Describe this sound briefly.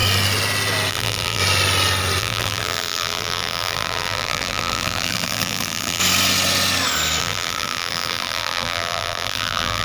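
Heavy diesel engines of a Caterpillar 966C wheel loader and an old logging truck working. A deep engine rumble fades and returns several times and climbs in pitch as the engines rev, with a high whine sweeping up and down over it.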